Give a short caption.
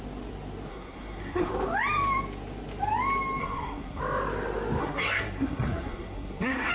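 Two male cats yowling at each other in a fight standoff.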